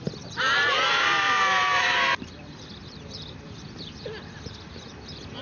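A loud, drawn-out shout from cricket players on the field, starting about half a second in and lasting nearly two seconds, with birds chirping faintly throughout.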